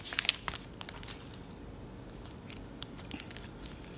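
Clear plastic wrap crinkling and tearing as it is pulled off a stack of trading cards, busiest in the first second, then fading to faint rustles and small clicks.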